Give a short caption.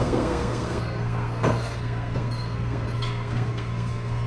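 Dishes and plastic dish racks clattering and knocking as they are handled, irregular knocks over a steady low machine hum.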